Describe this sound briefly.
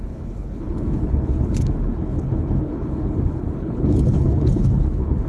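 Road noise heard inside a moving car's cabin.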